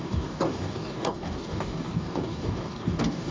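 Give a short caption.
Hail and heavy rain falling on a vehicle, heard from inside.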